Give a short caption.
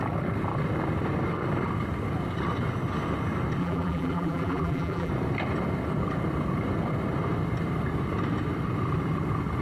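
Many off-road vehicle engines running together as a column of enduro motorcycles.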